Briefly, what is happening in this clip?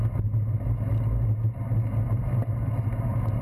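Steady, loud rumble of wind and road vibration picked up by a handlebar-mounted GoPro Hero 2 in its housing while cycling on wet pavement.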